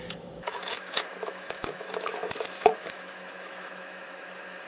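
Handling sounds: rustling and light clicks as a laptop video card is handled and wiped with a cloth shop towel. They stop after about three seconds, leaving a faint steady hum.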